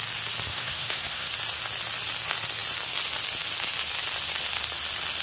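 Beef burger patties sizzling steadily on a hot flat-top griddle: an even, high hiss of frying fat with a few faint crackles.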